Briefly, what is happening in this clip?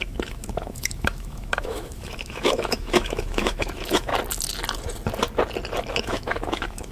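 Close-miked eating sounds: biting, crunching and wet chewing of saucy black noodles, kimchi and sauced fried chicken, in a dense run of small clicks and crackles.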